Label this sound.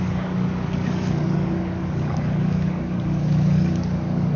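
motorboat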